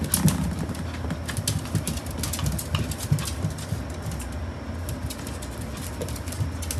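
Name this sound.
dog claws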